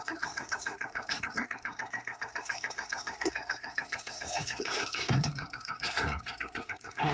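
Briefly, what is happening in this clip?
Mini tractor's diesel engine running with a steady, rapid beat.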